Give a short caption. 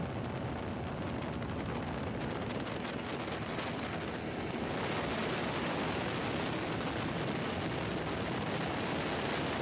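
Loud, steady wind rushing over the microphone of an ultralight trike in flight, with the steady drone of the trike's engine underneath.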